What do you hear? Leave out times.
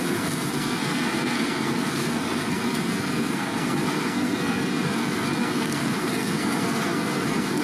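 A tractor with a tipping trailer passing close.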